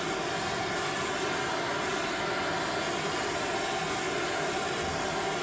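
Fusewelder oxy-acetylene torch burning steadily with a neutral flame, a constant, even hiss, while it preheats a metal block toward about 300 degrees.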